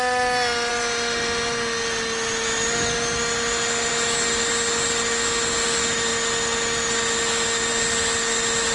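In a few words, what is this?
RC airplane motor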